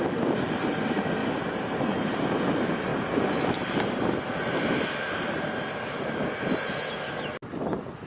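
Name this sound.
engine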